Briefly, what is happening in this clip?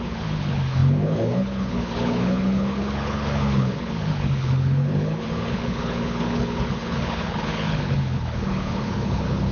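Turbocharged Mitsubishi 6G74 3.5-litre V6 in a Galant, heard from inside the cabin, revved in a series of throttle blips that rise and fall in pitch.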